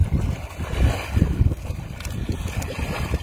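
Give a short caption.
Water splashing and sloshing around a person's legs as he wades through shallow river water and steps out onto the bank, with wind buffeting the microphone.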